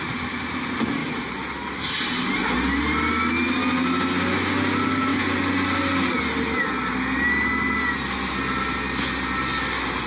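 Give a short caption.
SDLG L956H wheel loader's diesel engine running and revving up and down as it works.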